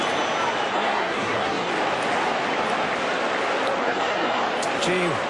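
Large stadium crowd making a steady noise of cheering and chatter after a goal, with faint voices mixed in.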